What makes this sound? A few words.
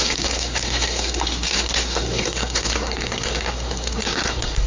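packaging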